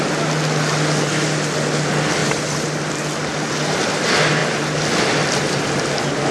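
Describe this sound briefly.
Wind buffeting the microphone over choppy river water.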